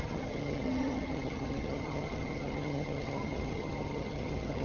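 MTR Tuen Ma Line train running through an underground station without stopping, heard as a steady rumble through the platform screen doors, with a thin steady whine above it.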